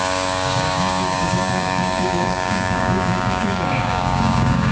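Drag-tuned 200cc automatic scooter engine at full throttle down the strip, holding a steady high pitch over a low rumble. It cuts off abruptly near the end.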